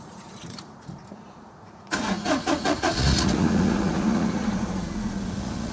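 Daihatsu Charade L251's 1.0-litre three-cylinder petrol engine cranked on the starter about one and a half seconds in, catching after about a second of cranking and settling into a steady fast idle.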